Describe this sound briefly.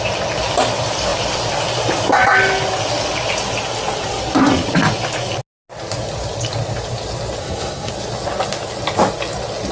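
Shrimp sizzling as they sauté in oil in a wok, with a metal spatula scraping and tapping against the pan.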